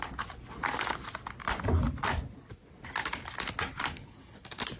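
Irregular clicks and rattles of a SimLim Easy Hair plastic automatic hair braider being handled and its parts fitted together, with a quicker run of small knocks in the second half.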